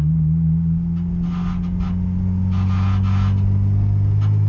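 Turbocharged Honda B18 four-cylinder of an Acura Integra, heard from inside the cabin, running at steady cruising revs, its pitch rising slightly near the end. Two short hisses come about a second and a half and three seconds in.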